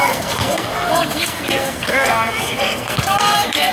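Several people's voices chattering and calling in the background, fairly high-pitched, with a few sharp clicks among them.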